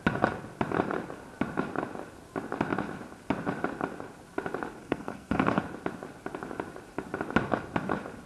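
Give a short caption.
Aerial firework shells bursting overhead, each bang trailing off briefly.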